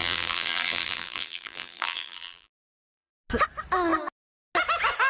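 Glass shattering: a loud crash with tinkling shards that fades out over about two and a half seconds. After a short silence, a person laughing, 'ha haa haa', in quick rising-and-falling bursts.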